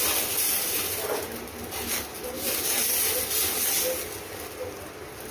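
Dosa batter sizzling on a hot iron tawa as a steel ladle spreads it in circles, the ladle's rounded bottom swishing and scraping across the pan in repeated strokes about every two-thirds of a second.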